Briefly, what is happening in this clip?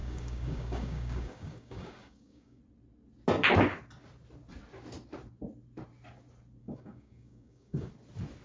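Pool balls clacking on a pool table.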